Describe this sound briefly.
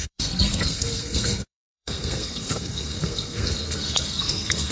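Chick peeping rapidly and repeatedly in high, short chirps while trapped in a snake's coils.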